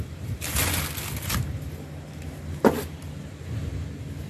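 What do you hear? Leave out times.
Hands shaping and pressing bread dough on a floured metal tray.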